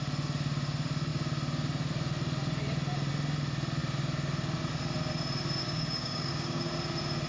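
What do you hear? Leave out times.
Mitsubishi Fuso truck's diesel engine running steadily as the truck crawls slowly forward, a constant low hum.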